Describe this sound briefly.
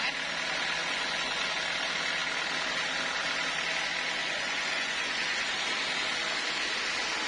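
Sawmill machinery running steadily.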